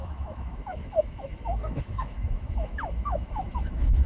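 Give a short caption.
A pomsky puppy yipping and barking in quick, short calls, with wind rumbling on the microphone.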